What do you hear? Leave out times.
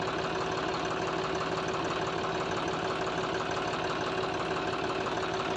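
John Deere 5405 tractor's three-cylinder diesel engine running steadily close by, a low regular diesel knock with no change in speed.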